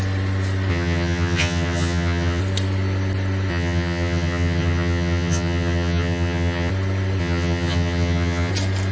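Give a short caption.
A kitchen appliance's electric motor hums steadily, a low mains-type drone with overtones.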